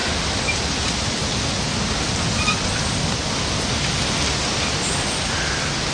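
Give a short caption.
Soft, steady rustle of wind through tree leaves, with a few faint, short chirps scattered through it.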